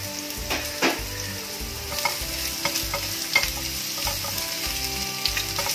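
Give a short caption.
Chopped garlic sizzling as it fries in hot oil in a ceramic-coated wok.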